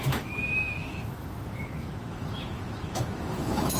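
Light clicks and knocks of hand tools being searched through for a wrench, with a short high chirp about half a second in and a fainter one near the middle.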